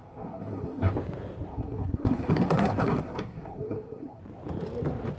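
Iranian high flyer pigeons (Silver Toghi) cooing repeatedly in low, rolling calls. A louder rustling burst comes about two seconds in.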